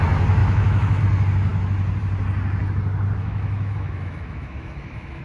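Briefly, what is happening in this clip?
A car driving past on the road.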